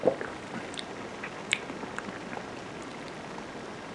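Someone swallowing a mouthful of beer from a glass, followed by faint mouth and lip smacks while tasting, with a few small sharp clicks.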